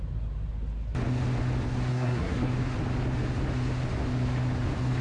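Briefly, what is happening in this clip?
Fishing boat's engine running at low speed with a low rumble.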